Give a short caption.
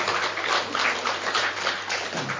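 Audience clapping.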